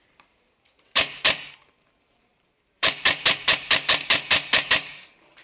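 Airsoft rifle fired at close range: two shots a fraction of a second apart, then after a pause a quick string of about ten single shots at roughly five a second. The sharp cracks ring off bare concrete-block walls.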